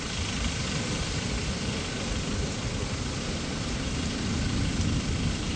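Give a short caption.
Wind buffeting the microphone with a low, uneven rumble, over the hiss of surf washing on a sandy beach.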